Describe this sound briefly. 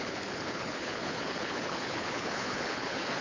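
Consumer firework fountain spewing sparks.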